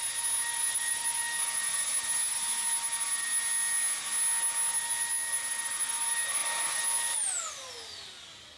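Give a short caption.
Stick vacuum cleaner running with a steady high whine over a rush of airflow.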